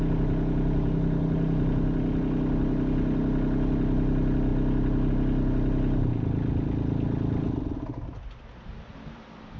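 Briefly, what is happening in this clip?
Kubota LX compact tractor's diesel engine idling steadily.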